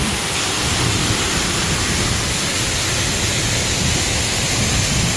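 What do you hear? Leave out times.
Selvallafoss waterfall heard from just behind its falling curtain: a steady, loud rush of falling water and splashing spray. Gusts of wind buffet the microphone with an uneven low rumble.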